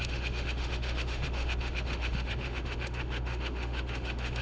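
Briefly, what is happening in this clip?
A fishing boat's engines running steadily.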